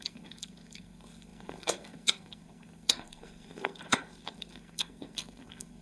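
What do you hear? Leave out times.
Chewing and biting of sauce-dipped corn on the cob.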